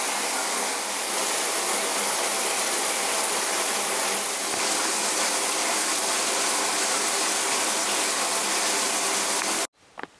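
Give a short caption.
Shower running.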